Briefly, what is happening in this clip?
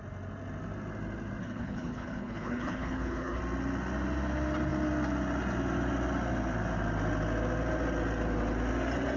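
Compact track loader's diesel engine running under load, its pitch rising and falling as it works.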